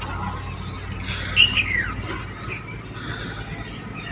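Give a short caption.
Birds chirping.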